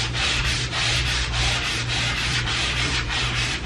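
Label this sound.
eraser scrubbing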